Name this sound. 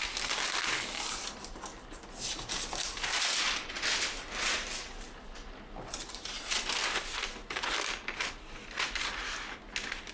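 paper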